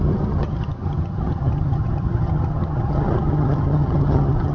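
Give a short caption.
Chevrolet C5 Corvette's V8 heard from inside the cabin at speed on a race track, the engine note repeatedly climbing under acceleration and falling away between corners, over constant road and wind noise.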